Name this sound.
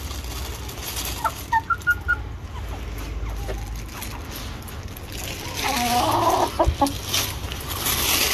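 chicken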